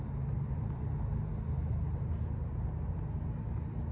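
Steady low rumble of background road traffic, with one brief faint high chirp about two and a half seconds in.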